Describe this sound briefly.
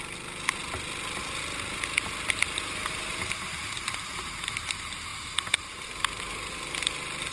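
Kart engine running from the driver's seat, its pitch rising under throttle and falling back when lifting for corners.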